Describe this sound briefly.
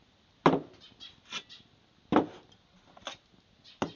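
Clay bowls and a metal tray being set down and shifted on a wooden table.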